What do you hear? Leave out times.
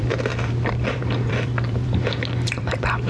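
Close-miked crunching and chewing of a bite of candy bar: many small crisp crunches at an uneven pace, over a steady low hum.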